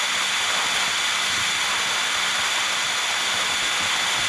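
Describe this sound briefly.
Radio-controlled helicopter running in flight, heard from the camera mounted on it: a steady high whine of its motor over the rush of its rotors.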